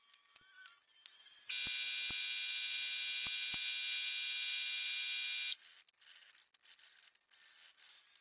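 A loud, steady buzzing tone with many overtones, starting abruptly about a second in and cutting off just as abruptly about four seconds later; faint clicks and light scraping come before and after it.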